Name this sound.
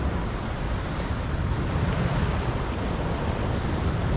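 ocean waves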